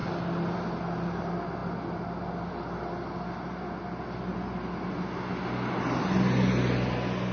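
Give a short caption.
Road traffic: engine hum and tyre noise from a tanker truck and a motorcycle moving away.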